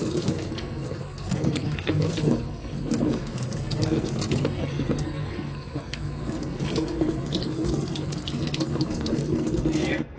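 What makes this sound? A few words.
water tap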